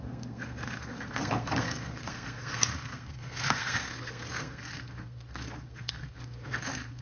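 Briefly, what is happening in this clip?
A blade scraping and slitting rubbery heat-shrink tubing on an antenna duplexer.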